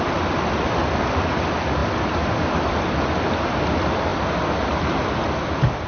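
Shallow river running over cobbles and boulders: a steady, even rush of flowing water.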